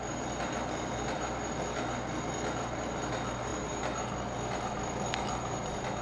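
Plastic uncapping fork scraping wax cappings off a honeycomb frame: a steady, crackly scratching with a faint high whine, dropping away near the end.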